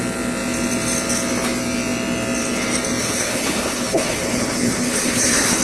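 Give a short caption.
Corded electric hair clippers buzzing steadily as they cut a child's short hair.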